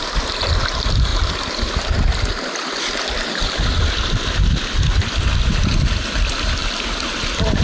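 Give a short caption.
Steady rush of flowing water.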